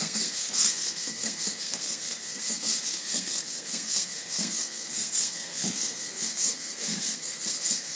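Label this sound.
robot servos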